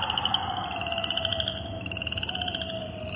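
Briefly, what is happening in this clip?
Coyote pack howling and yipping in three bouts, in long falling, wavering howls.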